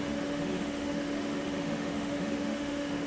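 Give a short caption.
Variable-frequency drives in an electrical cabinet running: a steady electrical hum with one strong low tone and a fainter higher one over an even hiss.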